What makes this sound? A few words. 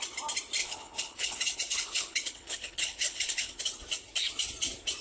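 bird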